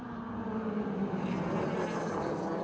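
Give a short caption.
Race car engines running on a speedway oval, several at once with their pitches shifting.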